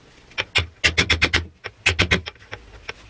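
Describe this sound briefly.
Sharp clicks and knocks of a small wooden-handled metal part being set and clamped in a steel bench vise.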